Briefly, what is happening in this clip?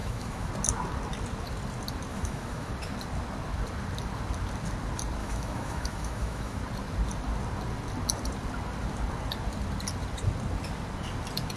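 Fox eating from a bowl: irregular small crunching and clicking as it chews.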